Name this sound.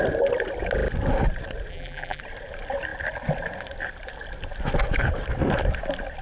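underwater water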